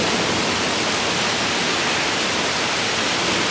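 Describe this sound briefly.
Steady heavy rain falling in a severe thunderstorm.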